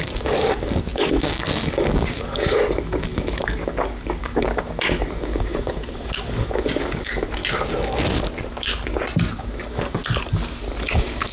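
Close-miked chewing of rotisserie chicken: many small, irregular mouth clicks and crunches.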